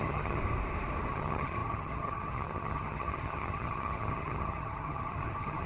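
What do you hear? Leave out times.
Honda NC750X parallel-twin motorcycle cruising in traffic, heard from a camera on the bike: steady engine and road noise with a low rumble of wind on the microphone and a steady high whine.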